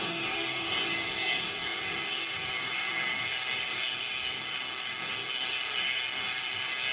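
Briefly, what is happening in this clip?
TIG welding arc on pipe, a steady electric buzz with a dense stack of even tones.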